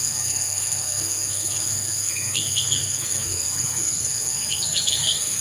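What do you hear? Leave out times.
Steady high-pitched insect drone.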